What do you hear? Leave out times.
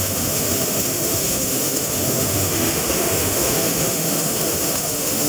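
Electric arc welding an overhead butt joint in steel plate: the arc gives a steady, unbroken hiss.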